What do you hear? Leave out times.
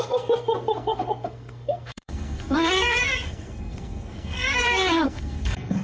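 A cat yowling.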